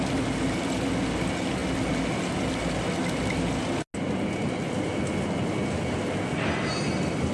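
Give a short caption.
Large boring lathe trepanning a deep bore through a rotating steel workpiece: a steady, loud machining rumble with coolant hiss.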